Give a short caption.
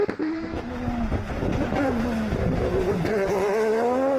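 Off-road rally car engines revving hard at full throttle, the pitch climbing and dropping back again and again as the cars shift up through the gears on several passes.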